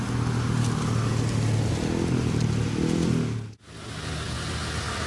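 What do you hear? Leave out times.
A motor vehicle engine running with a steady low hum.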